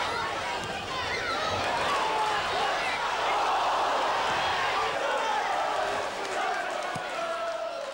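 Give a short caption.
Football stadium crowd: many voices shouting and chanting together over the match.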